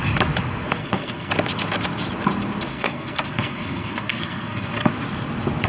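A basketball being dribbled on an outdoor concrete court, with irregular sharp bounces, along with players' footsteps.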